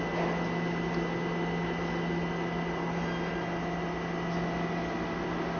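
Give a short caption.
Small automatic soymilk-making plant running: a steady low machine hum of its motors and pumps, with a faint steady high tone over it.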